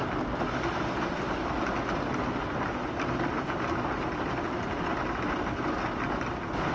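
Heavy rain falling steadily, with many small drop ticks against a window pane.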